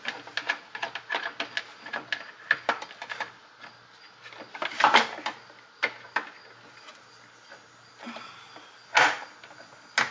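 Hands fitting parts of a tomato strainer attachment onto a Cabela's heavy-duty meat grinder: a quick run of small plastic and metal clicks and taps, then a few louder, longer handling noises about halfway through and near the end.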